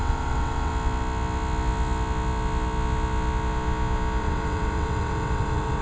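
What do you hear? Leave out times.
A few crunching steps on gravel.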